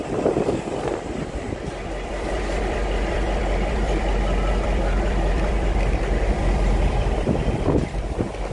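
A heritage train's diesel engines running with a steady low rumble that grows louder through the middle, then eases off near the end into uneven louder sounds.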